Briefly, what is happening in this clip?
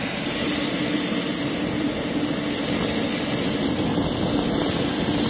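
Steady aircraft engine noise on an airfield ramp, a continuous dense rush with no breaks.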